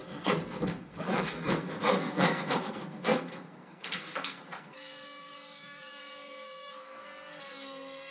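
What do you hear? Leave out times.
Electric hand planer spinning up and running with a steady whine as it shaves the plywood sheer edge of a boat hull.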